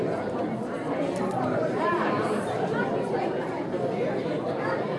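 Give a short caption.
Crowd chatter: many people talking at once in a large room, their voices overlapping into a steady murmur with no single speaker standing out.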